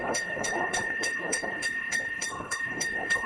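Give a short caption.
Diesel freight locomotive's chord air horn sounding four blasts.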